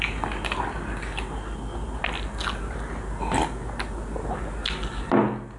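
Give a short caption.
People eating kacchi biryani: chewing and biting, with small scattered clicks and crackles.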